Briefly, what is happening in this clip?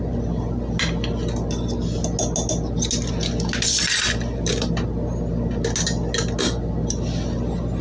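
Clicks and clinks of a metal measuring spoon against a glass mason jar and the clamp lid of a ceramic canister as sugar is scooped out and tipped in.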